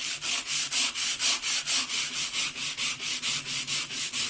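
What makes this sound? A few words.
sandpaper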